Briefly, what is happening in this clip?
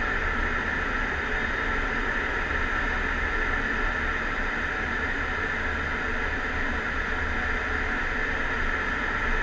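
Steady in-flight cockpit noise of an F-16D fighter jet, a continuous rush of jet engine and airflow.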